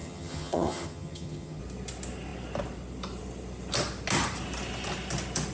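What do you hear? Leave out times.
Irregular light clicks and taps of a small Phillips (P0) screwdriver and tiny screws against a Chromebook's plastic bottom case as the screws are driven back in, with a few sharper clicks spread through.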